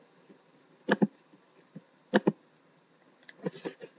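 Computer mouse clicking: short sharp clicks in quick pairs about once every second and a quarter, with a few fainter ticks near the end.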